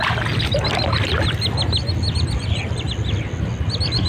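A bird calling in a quick string of short, falling high chirps, several a second, over a steady low rumble.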